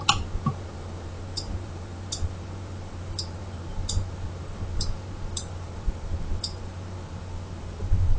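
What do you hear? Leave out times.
Computer mouse clicking.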